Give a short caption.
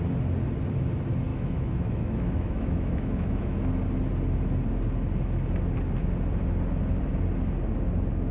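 A steady, low rumbling drone, an ominous sound-design bed in the film's soundtrack.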